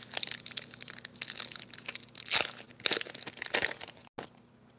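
Foil Pokémon booster pack wrapper crinkling and tearing as it is opened and the cards are pulled out, with several louder crackles. It stops suddenly about four seconds in.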